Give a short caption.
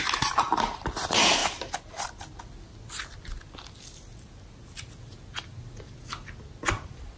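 Small plastic clay and slime containers handled by hand.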